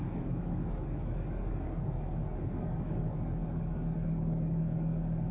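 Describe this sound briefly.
Fiat 126p's air-cooled two-cylinder engine running steadily while driving, heard from inside the cabin with road noise.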